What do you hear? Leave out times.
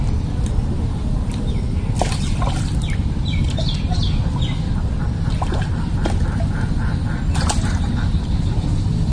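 Outdoor background by a pond.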